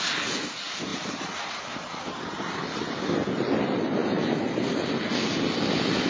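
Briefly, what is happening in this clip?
Jet aircraft flying low passes, its engine noise rising and falling.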